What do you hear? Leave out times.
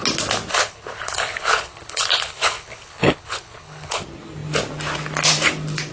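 Glossy slime being squeezed, stretched and pressed by hand in a glass bowl, giving a run of wet, sticky clicks and pops.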